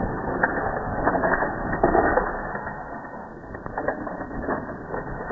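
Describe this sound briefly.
Downhill mountain bike's rear-hub freewheel ratcheting as it coasts, with tyre crunch on dirt and scattered knocks from the bike over the rough trail.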